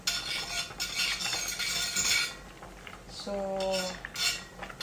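A utensil stirring and scraping around a stainless steel pot as butter melts in it, with a short steady hum about two-thirds through.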